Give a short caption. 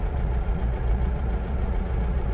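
Manitou telehandler's diesel engine running steadily, heard from inside the cab, while the hydraulic boom is being retracted.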